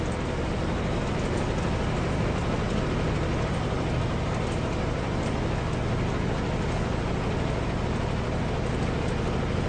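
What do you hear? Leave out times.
Kenworth W900L semi truck cruising on a wet highway, heard from inside the cab: a steady diesel engine drone with tyre and road noise.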